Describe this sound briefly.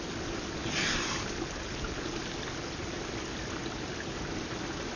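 Sambar stag wallowing in a mud wallow: faint sloshing of mud and water over a steady hiss.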